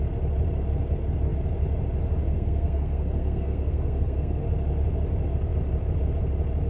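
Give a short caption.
Semi truck's diesel engine running, heard from inside the cab.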